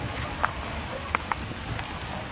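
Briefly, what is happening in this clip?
A small tinder fire of dried rotten wood and wood shavings giving scattered sharp crackles, with dry shavings rustling as they are handled.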